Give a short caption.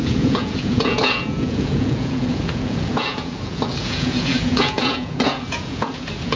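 Food sizzling and being stirred in a wok over a steady low rush of noise.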